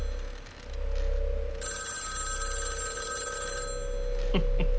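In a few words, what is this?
telephone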